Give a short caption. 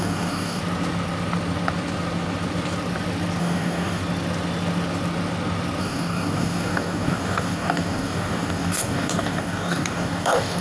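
Metal spoon stirring a thick flour-and-colour slime paste in a glass, with irregular clicks and scrapes of the spoon against the glass. A steady low hum runs underneath.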